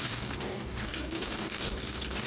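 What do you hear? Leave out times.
Thin plastic bag of pancake mix crinkling and rustling as it is shaken and emptied into a metal bowl, with quick, irregular crackles.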